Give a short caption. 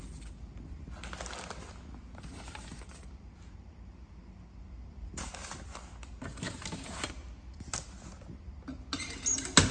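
Paper mail rustling as it is pulled out of a metal cluster mailbox.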